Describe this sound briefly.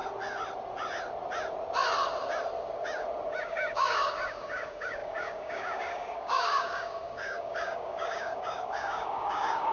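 Crows cawing in rapid, repeated calls over a steady low drone.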